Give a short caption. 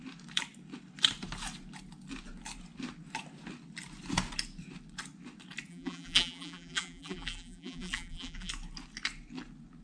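Close, dense chewing and crunching of food, many sharp crisp crunches as a crispy fried cracker is bitten and chewed, with a few short low voice sounds in between.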